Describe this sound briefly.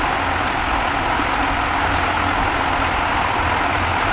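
Steady low rumble and hiss of background noise.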